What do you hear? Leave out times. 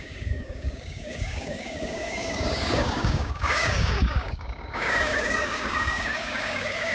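Losi Super Baja Rey 1/6-scale RC truck's brushless electric drivetrain whining as it drives over grass, the pitch and loudness rising and falling with the throttle.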